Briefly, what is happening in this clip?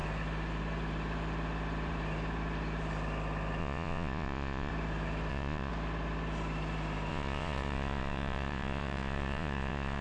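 Kubota compact tractor's diesel engine running steadily at a constant speed, with a few faint clicks over it.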